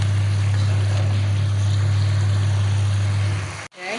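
A loud, steady low hum over the fainter sizzle and bubbling of chili sambal cooking in a pan. The hum cuts off abruptly near the end.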